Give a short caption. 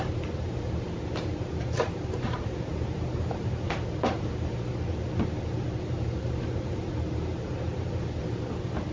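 Steady low indoor hum with a few scattered sharp clicks or taps.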